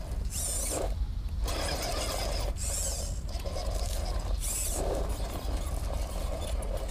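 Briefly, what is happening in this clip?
1:10 RC rock crawler's electric brushless drivetrain whirring in short surges as throttle is applied, its tyres scrabbling on a sloped rubber surface and dry leaves.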